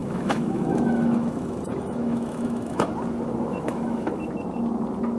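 Mountain bike rolling down a dirt forest singletrack: a low steady hum of tyres and drivetrain, with a few sharp knocks from the bike over bumps.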